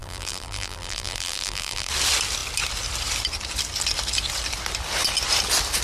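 Dry fallen leaves rustling and crackling as gloved hands rummage through the leaf litter, in irregular small crackles with a few sharper snaps.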